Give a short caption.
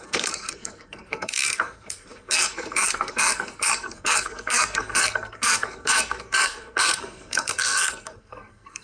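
Socket ratchet wrench with an extension clicking as it is worked back and forth to undo the bolt of an electric scooter's rear suspension link.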